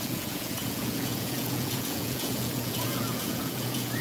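Splash-pad water jets spraying and pouring down in a steady rush, with a steady low hum beneath. Faint short calls, likely distant voices, come near the end.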